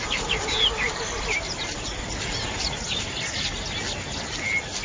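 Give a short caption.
Outdoor savanna ambience with birds chirping: short, downward-sliding calls come and go over a faint, steady background.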